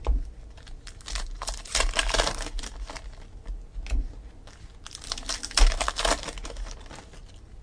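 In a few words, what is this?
card pack wrapper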